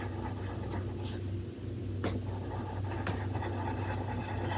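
Pencil drawing on paper: faint scratching strokes, a few short ones standing out, over a low steady hum.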